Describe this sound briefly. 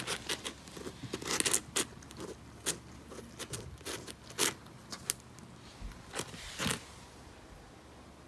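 Domestic cat chewing a piece of pizza.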